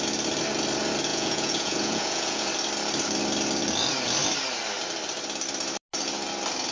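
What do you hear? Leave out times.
Husqvarna 51 two-stroke chainsaw pull-started.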